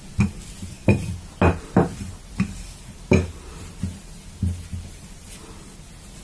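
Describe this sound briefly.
Wooden rolling pin knocking against a silicone mat on the counter as dough is rolled back and forth: a run of irregular dull knocks.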